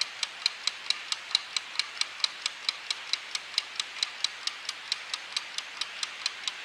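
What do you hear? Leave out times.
Mechanical wind-up kitchen timer running down.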